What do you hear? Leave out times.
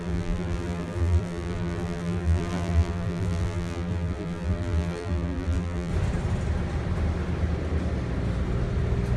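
Cabin noise of a 2006 New Flyer DE40LFR hybrid bus under way: its Cummins ISL diesel and Allison EP40 hybrid drive give a steady drone with a faint steady whine, with a few knocks and rattles from the cabin.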